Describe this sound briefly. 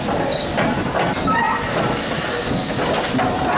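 Steam hissing from GNR V Class 4-4-0 No.85 Merlin standing at the platform.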